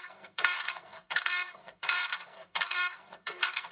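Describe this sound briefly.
Commodore MPS-803 dot-matrix printer printing line after line.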